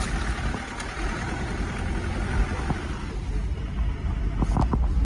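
Car rumbling along as it is driven, a steady low rumble with road noise, and a few short knocks about four and a half seconds in.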